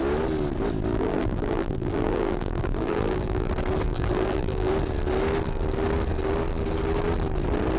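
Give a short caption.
Tuned Kawasaki KLX150 supermoto's single-cylinder four-stroke engine being ridden hard, its pitch rising and falling with the throttle.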